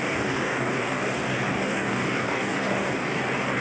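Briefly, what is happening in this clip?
New York City Subway R142A train departing a station platform and picking up speed past it, a steady loud train noise with some wheel squeal and clatter.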